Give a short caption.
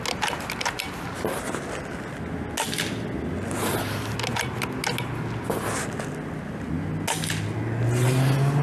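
RTI Priest 2 PCP air rifle firing .25 JSB King pellets: a series of sharp cracks with smaller clicks between them.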